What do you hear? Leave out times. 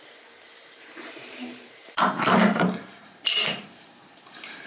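Hand work with small metal parts and tools on a milling machine.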